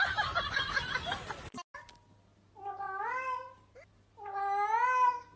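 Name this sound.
cat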